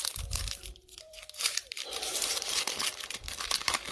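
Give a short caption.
A foil Panini Prizm trading-card pack wrapper being torn open and crinkled in the hands.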